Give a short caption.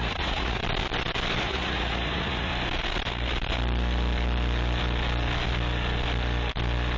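Loud steady static hiss with a low electrical hum, as carried on the audio channel of an analog FPV video link.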